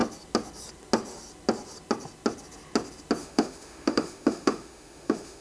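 A stylus handwriting on a tablet surface: a string of short, faint taps and scratches, about three a second, as the letters are written.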